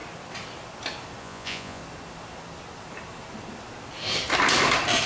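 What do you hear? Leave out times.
Sheet metal being clamped and bent on a hand-operated sheet metal brake.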